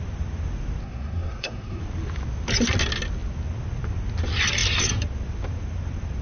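Fishing reel cranked in two short spurts, about two and a half and four and a half seconds in, after a single faint click.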